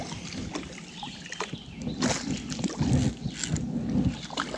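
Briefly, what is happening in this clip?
A small bass being reeled in and lifted out of the water.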